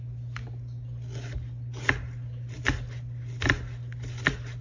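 Chef's knife slicing thin rings off half an onion, each cut ending in a tap of the blade on a plastic cutting board. Four even strokes, a little under a second apart, begin about two seconds in.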